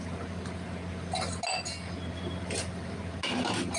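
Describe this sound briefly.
Metal cookware clinking and clattering as a kadhai and pans are lifted, moved and set down on and beside an induction cooktop, with a handful of knocks.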